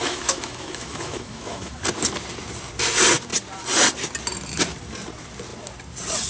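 Green leather lace being pulled through the lace holes of a Rawlings Pro Preferred glove during a fingertip relace: a series of short rasping pulls of lace against leather, with a brief high squeak about halfway through.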